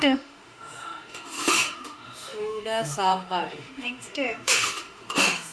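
Stainless steel plates and pot lids clinking and clattering as they are handled, with a sharp clank about one and a half seconds in and two louder clanks near the end.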